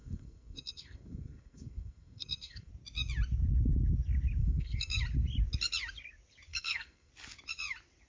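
Repeated short, high animal calls, each falling in pitch, about one a second, over an uneven low rumble of walking through dry grass.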